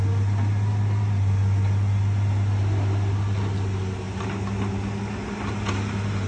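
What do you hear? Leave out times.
Heavy-equipment diesel engine of a logging excavator running steadily at constant revs, with a few brief clicks or knocks.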